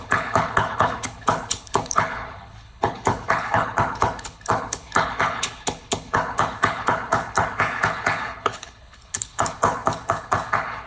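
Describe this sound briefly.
Steel cleaver rapidly chopping tomatoes on a wooden cutting board.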